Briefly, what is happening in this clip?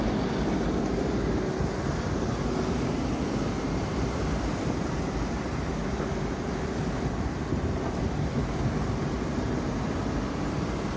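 Porsche Boxster's engine running steadily at cruising speed with the top down, mixed with constant wind rush and tyre noise in the open cockpit.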